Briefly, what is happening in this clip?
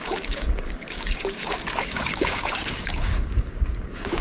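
Irregular sloshing and splashing of river water, in uneven surges.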